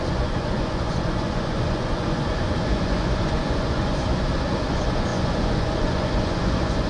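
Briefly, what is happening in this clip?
Steady road and engine noise inside a moving car's cabin: a continuous low rumble of tyres and engine with no changes.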